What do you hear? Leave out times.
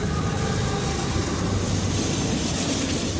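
Norfolk Southern freight train passing close.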